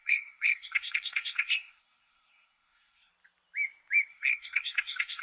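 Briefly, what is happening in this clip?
A songbird singing three short phrases with pauses between. Each phrase opens with a few separate notes and speeds into a quick run of notes; the last phrase is shorter.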